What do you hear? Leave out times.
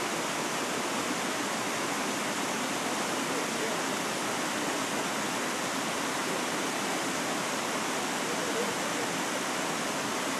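Waterfall pouring over rock ledges into a pool: a steady, unbroken rush of falling water.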